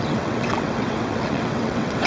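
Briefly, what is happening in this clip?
Shovel digging in wet mud and gravel: a handful of separate scrapes and wet slops of the blade, spread out over a steady background hiss.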